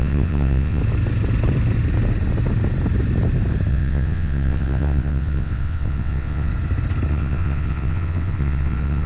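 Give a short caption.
Suzuki Intruder VS800's V-twin engine running at a steady cruise while riding, with wind and road noise mixed in.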